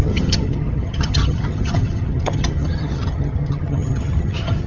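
A few light, scattered clicks from a socket and hand tools being handled, over a low steady rumble.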